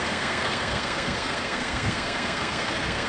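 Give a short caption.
Steady noise of road vehicles idling, with wind buffeting the microphone in uneven low gusts.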